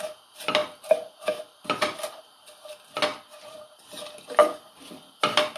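Wooden spatula scraping and knocking against a non-stick frying pan while stirring sliced potatoes and onion rings in oil, in irregular sharp knocks about once or twice a second.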